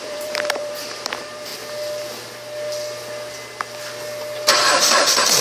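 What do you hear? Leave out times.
A steady hum.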